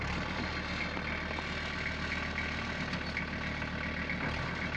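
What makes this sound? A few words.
tractor engine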